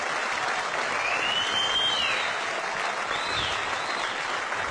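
Studio audience applauding, with a high whistle that rises and falls about a second in and a shorter one a little later.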